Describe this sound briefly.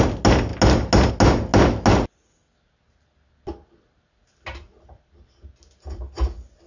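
Hammer driving a ball bearing into a metal pedestal housing of a John Deere 520 pedal tractor.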